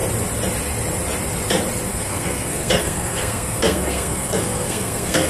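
Soft, irregular clicks, about five roughly a second apart, as oiled hands pinch and roll a sticky mashed potato and melted cheese mixture from a glass bowl into small balls, over a faint steady hiss.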